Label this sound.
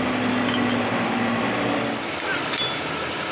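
brake shoes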